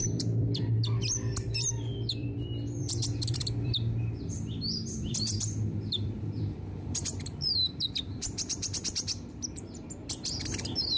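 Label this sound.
sunbird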